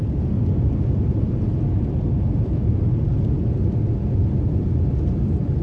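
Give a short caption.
Airliner cabin noise during the landing rollout.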